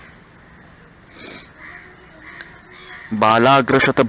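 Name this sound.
voice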